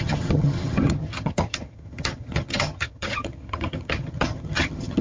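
A scatter of light clicks, taps and knocks as the lid of a Bushman chest freezer is swung shut and its foil-insulated top is pressed and handled.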